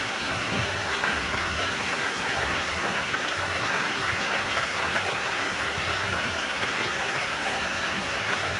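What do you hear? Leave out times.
Shallow rocky creek flowing over stones: a steady, even rush of running water.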